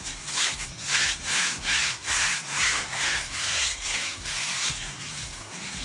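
Sanding sponge rubbed by hand up and down a tube, a rhythmic scratchy stroke about twice a second: the surface is being scuffed so that paint will hold.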